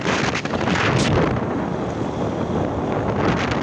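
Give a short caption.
Wind rushing over the microphone of a moving motorcycle, with the motorcycle's running and road noise mixed in underneath; steady throughout.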